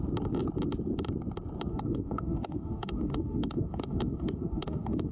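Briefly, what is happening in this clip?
Steady low rumble of wind on the microphone and tyres on a rough paved lane while riding a bicycle, with many small clicks and rattles from the bumps.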